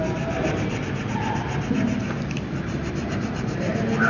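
Green crayon rubbing on a colouring-book page in quick back-and-forth strokes, faint and scratchy.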